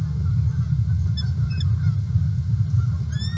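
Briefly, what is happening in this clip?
Steady low rumble with a few faint, distant bird calls.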